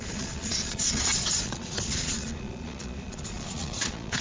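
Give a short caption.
Thick cardboard art cards being slid, shuffled and laid against one another.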